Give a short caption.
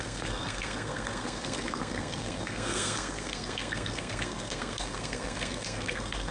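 Wet squelching and small clicks of cooked sea snail shells being handled and their meat picked out of the sauce.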